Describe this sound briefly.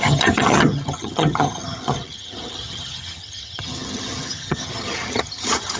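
Metal hook latch and old wooden plank door rattling and knocking as the door is unfastened and opened.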